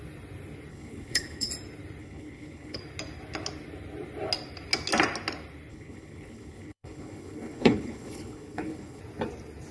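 Utensils clinking and knocking against a metal cooking pot: a scatter of sharp clinks in the first half, then three separate knocks while the sauce is stirred, the loudest about eight seconds in, over a steady background hiss.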